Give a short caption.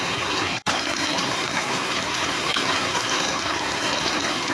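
A pot of jackfruit and pork leg stew simmering, a steady bubbling hiss.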